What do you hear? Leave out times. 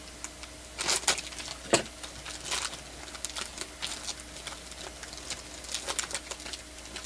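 Foil trading-card pack crinkling and tearing as it is opened by hand: faint, irregular crackles and clicks.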